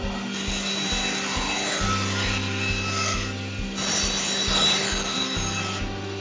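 Band saw cutting a thin strip of wood, the blade rasping through it in two long passes.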